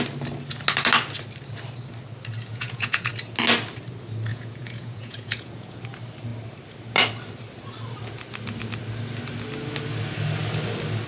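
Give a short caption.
Plastic case of a small 300 W hot air gun being handled and opened by hand: scattered clicks and taps of plastic parts.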